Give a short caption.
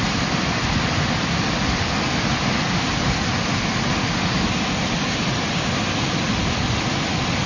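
Waterfall pouring into its plunge pool: a steady, loud rush of falling water.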